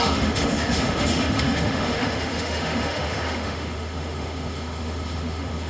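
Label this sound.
lathe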